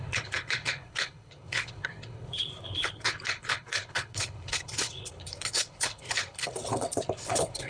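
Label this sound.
knife chopping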